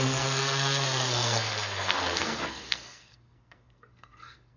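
DeWalt random orbit sander running against the wooden axe handle's end, taking wood off so the axe head will seat. About one and a half seconds in it is switched off, and its hum falls in pitch as it winds down to a stop. A few faint handling clicks follow.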